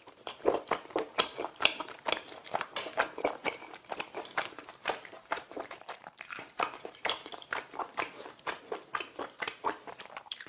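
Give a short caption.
Close-miked chewing and biting of spicy tteokbokki skewers in sauce, with rapid wet mouth clicks.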